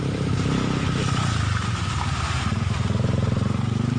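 Motorcycle engine running steadily at low speed close by, over a steady hiss.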